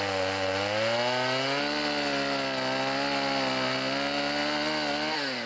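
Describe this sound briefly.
Small gas chainsaw cutting into a tree trunk, its engine pitch wavering up and down as the chain bites into the wood.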